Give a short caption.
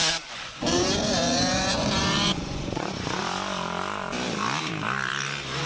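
Dirt bike engines revving hard, pitch climbing and falling as the bikes accelerate and back off.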